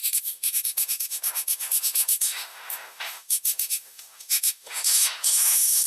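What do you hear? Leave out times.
Pastel crayon scratching across paper in quick, repeated colouring strokes.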